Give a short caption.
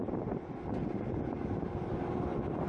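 Aircraft carrier flight-deck noise: a steady rush of wind on the microphone and distant machinery.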